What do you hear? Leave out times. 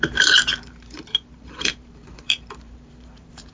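Small plastic parts of a solar motion-sensor light handled and pulled apart by hand.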